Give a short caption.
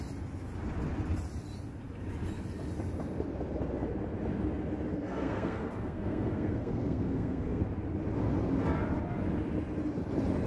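Double-stack intermodal well cars rolling past close by: a steady noise of steel wheels on rail, with scattered clicks and clanks from the wheels and couplings.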